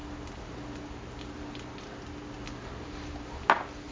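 Egg-topped tortilla cooking in a non-stick frying pan, with sparse faint crackles of sizzling over a steady low hum, and one sharp knock about three and a half seconds in.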